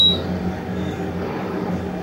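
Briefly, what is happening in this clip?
Washing machine control panel beeping as the program dial is turned: about a dozen short, high beeps at uneven intervals, one for each setting the knob passes.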